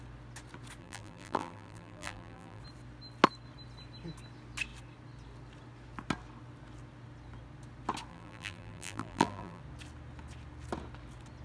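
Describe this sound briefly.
Tennis rally on a hard court.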